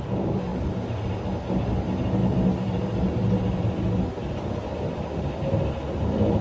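Cello and saxophone improvising together in a dense, low, rough texture of bowed and blown sound. It runs continuously with a few held low pitches, and new pitches come in near the end.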